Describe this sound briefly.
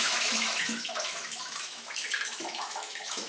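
Water running hard from a fixture in a tiled bathroom.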